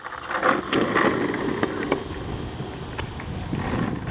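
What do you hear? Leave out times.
Skateboard wheels rolling over a concrete path.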